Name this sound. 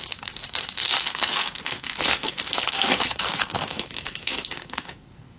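card pack wrapper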